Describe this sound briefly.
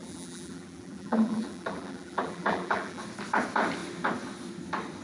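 Chalk writing on a blackboard.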